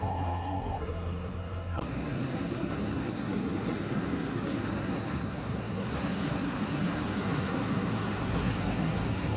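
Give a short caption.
Motor grader diesel engines running steadily as the graders drive and work.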